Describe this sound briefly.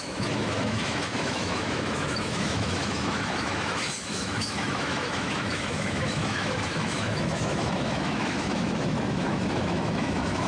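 Freight train tank cars rolling past close by, a loud, steady rumble of wheels on rail.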